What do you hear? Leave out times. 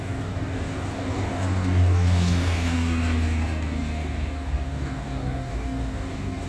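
A motor vehicle's engine running, its low hum shifting in pitch a few times.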